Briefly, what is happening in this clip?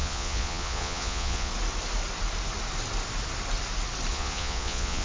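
Steady, dense noise like heavy rain, with a deep low rumble underneath and a few faint ticks.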